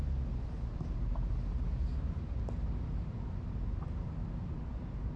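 Steady low outdoor rumble, with a few faint sharp knocks of a futsal ball being kicked far across the pitch, about a second and a half apart near the start.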